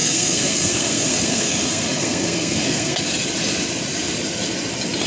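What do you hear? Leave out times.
Onions sizzling in oil in a large aluminium kadai over a gas burner whose flame gives a steady roar, while a ladle stirs them.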